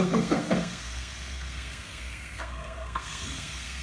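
Steady hiss of two vape mods being drawn on: air pulled through the atomizers while the coils vaporize e-liquid, with a low hum underneath.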